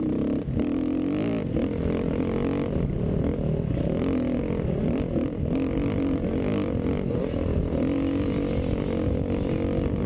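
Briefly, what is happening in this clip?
Four-stroke dirt bike engine running hard at high revs as the bike races over rough desert ground, heard from the rider's helmet camera. The sound holds steady throughout.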